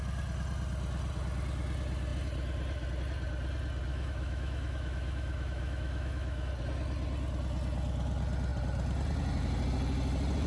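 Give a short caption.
2018 Harley-Davidson Fat Bob's Milwaukee-Eight 114 V-twin idling steadily through Rinehart Racing slip-on mufflers.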